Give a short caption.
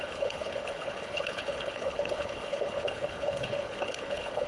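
Underwater ambience picked up by a submerged camera: a faint steady hum with scattered small clicks and crackles.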